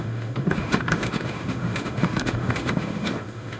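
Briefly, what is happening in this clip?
HP DeskJet 2130 inkjet all-in-one printing a copy.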